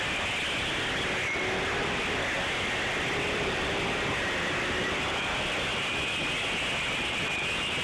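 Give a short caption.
Honda motorcycle doing a burnout: the engine runs hard while the rear tyre spins against the paving. The result is a loud, constant, distorted noise that stays at the top of the recording's level.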